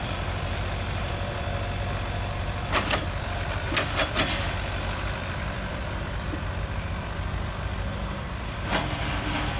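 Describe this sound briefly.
Diesel engines of heavy road-building machines running steadily.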